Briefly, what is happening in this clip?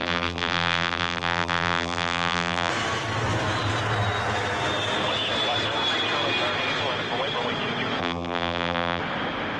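British Airways Boeing 747-400 on final approach.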